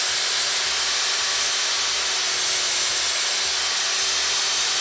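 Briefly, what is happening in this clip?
Skil MS6305-00 10-inch sliding compound miter saw with a 15-amp motor.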